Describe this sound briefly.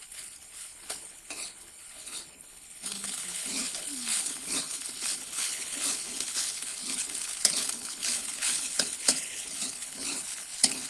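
Fried rice being stir-fried in a wok: a steady sizzle with the spatula scraping and tapping against the pan.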